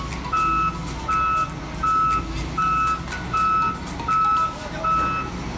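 Heavy-machine back-up alarm beeping steadily, one beep roughly every three-quarters of a second, over the low running of a diesel engine.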